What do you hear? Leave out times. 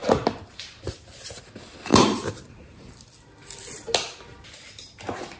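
Glitter, sequins and confetti being shaken and poured onto slime in a glass baking dish.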